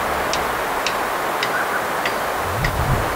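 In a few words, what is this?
ticking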